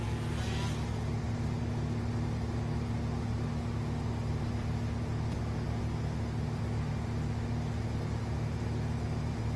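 Engine of tree-removal equipment running steadily with a loud, even drone; a higher wavering whine over it stops about half a second in.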